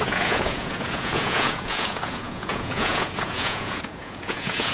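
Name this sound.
camp cot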